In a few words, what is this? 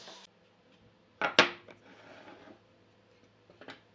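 angle grinder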